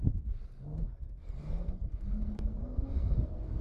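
Electric motor of a 3000 W, 48 V e-bike whining under power, its pitch climbing in steps as the bike gathers speed, over a heavy low rumble of wind on the handlebar-mounted microphone.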